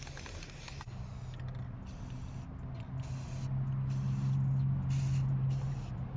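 Aerosol spray-paint cans hissing: one continuous spray of about two seconds, then a run of short on-and-off bursts as paint is sprayed onto water for hydro dipping. A steady low hum runs underneath.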